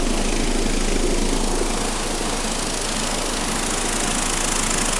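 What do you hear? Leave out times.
Giant GB3 vibratory tumbler running: abrasive media and metal parts churning and rattling in the vibrating bowl over a steady low motor hum, deburring and polishing the parts.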